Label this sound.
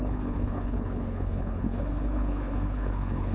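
motorcycle engine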